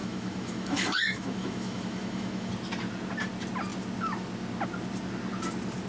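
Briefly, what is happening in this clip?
Five-week-old Chihuahua puppies whimpering in short, high squeaks.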